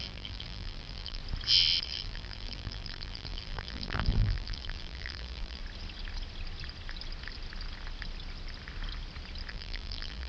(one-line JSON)
{"title": "Waterway, Ham Wall Nature Reserve", "date": "2011-11-19 18:41:00", "description": "Water, Hydrophone, wetlands, underwater, fish, eel, plants", "latitude": "51.15", "longitude": "-2.77", "altitude": "1", "timezone": "Europe/London"}